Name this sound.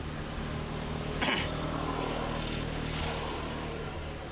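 vehicle engine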